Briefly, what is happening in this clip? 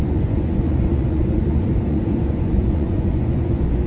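Steady cabin noise inside an Airbus A320 airliner descending on its landing approach: an even rush of engine and airflow noise, deepest and loudest in the low range, with a thin steady whine above it.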